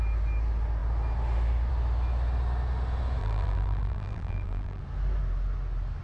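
Truck's diesel engine running at low speed, heard from inside the cab as a steady low rumble that dips briefly about three and a half seconds in. Faint short high beeps sound now and then over it.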